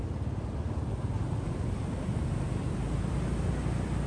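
Steady rush of turbulent water pouring through a weir beneath a bridge.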